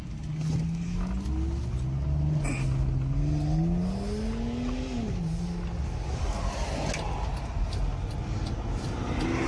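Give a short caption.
Ford Mustang V8 engine accelerating hard through the gears, heard from inside the cabin.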